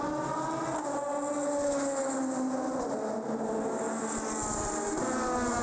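Race car engines running, several engine notes at once, each sweeping slowly up and down in pitch.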